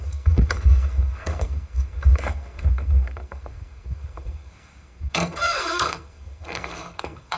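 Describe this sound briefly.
Close rustling, clicks and knocks over a low rumble, as from a handheld camera being moved about.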